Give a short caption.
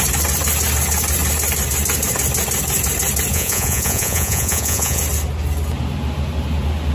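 Wire balloon whisk beaten fast against a stainless steel bowl, whipping egg whites into meringue: a rapid scraping clatter.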